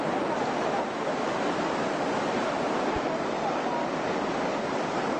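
Whitewater rapids rushing: a loud, steady, unbroken wash of river water.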